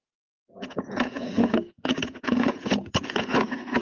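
A sheet of paper being folded and creased by hand, rustling with rapid sharp crackles. It starts about a second in, after a silent moment.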